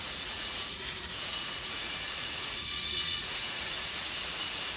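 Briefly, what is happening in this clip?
Bandsaw running with a steady hum, its blade cutting through a thick cork decoy block.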